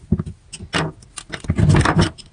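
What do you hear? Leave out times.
Small rusty table vice being taken apart by hand: scattered metal clicks, clinks and scrapes as the vice body is handled and a screwdriver works the jaw-plate screws, with several louder clattering bursts.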